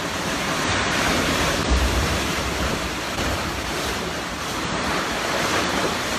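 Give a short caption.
Sea surf breaking and washing over rocks in a steady rush.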